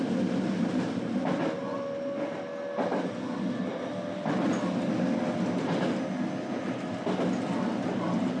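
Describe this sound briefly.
Running sound inside a JR Kyushu BEC819 DENCHA battery-electric train car as it travels.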